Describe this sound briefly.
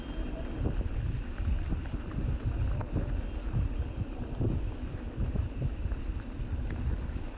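Wind buffeting the microphone with a steady rumble, as if moving along on a ride.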